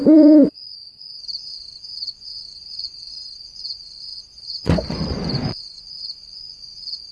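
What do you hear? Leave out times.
Crickets chirring steadily in a high, pulsing tone.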